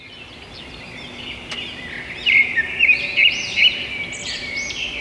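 Several small birds chirping and twittering, their calls overlapping and fading in at the start. A few sharper, louder chirps come between about two and a half and four seconds in.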